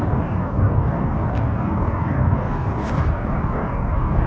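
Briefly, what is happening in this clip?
Wind buffeting the microphone as a steady low rumble.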